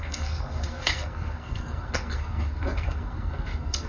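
A few scattered light clicks and taps of eating utensils against food containers, over a steady low hum.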